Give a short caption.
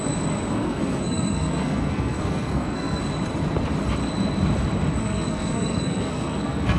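Towing carriage of a ship-model test tank running along its rails while it tows a racing kayak: a loud, steady rumble with a thin, steady high whine.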